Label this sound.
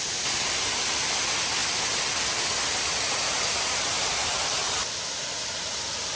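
waterfall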